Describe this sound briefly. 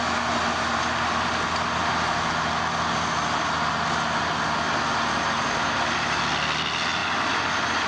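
Diesel engines of AEC Mercury dump trucks running steadily as the loaded trucks drive across rough, muddy ground, the engine note shifting a few times.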